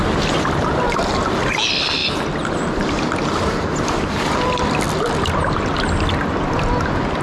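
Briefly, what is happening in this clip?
River current flowing and lapping close by, a steady watery rush with scattered small ticks and drips.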